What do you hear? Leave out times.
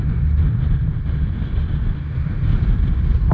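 Motorboat running fast over open sea: water rushing and splashing along the hull, with wind buffeting the microphone.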